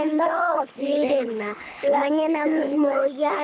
Speech > Conversation / Crowd
VOCAL - SIRENA CANTAN NIÑAS CON VACA DE FONDO - PERU
Vocal Sound. Girls singing together in unison a huayno, a typical Andean rhythm. A cow can be heard nearby.